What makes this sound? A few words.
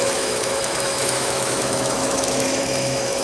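vacuum cleaner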